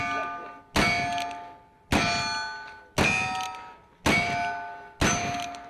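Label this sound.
revolver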